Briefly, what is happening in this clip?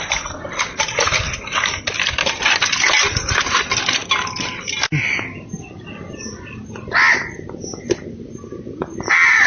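Hands squishing and turning marinated rohu fish pieces in a steel bowl.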